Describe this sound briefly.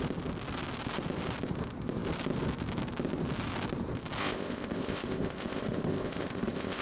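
Fireworks display in a rapid-fire barrage: aerial shells launching and bursting in quick succession, many sharp bangs overlapping into a continuous crackling din.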